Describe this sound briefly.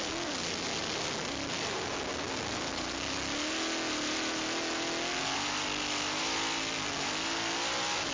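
Sprint car's V8 engine heard on board, loud throughout. It climbs in pitch under power.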